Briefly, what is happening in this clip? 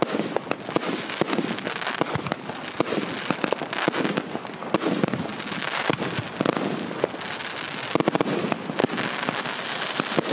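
A 100-shot consumer fireworks cake with 30 and 25 mm tubes firing in a fast, unbroken run.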